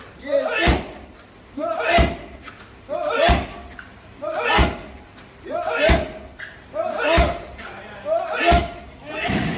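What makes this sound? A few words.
heavy bag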